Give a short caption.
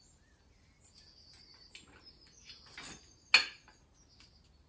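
Steel spanner clinking against bolts and a steel frame as the bolts are worked and tightened: scattered sharp metallic clicks and clinks with quiet gaps between them.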